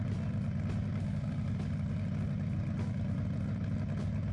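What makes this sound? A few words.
boat engine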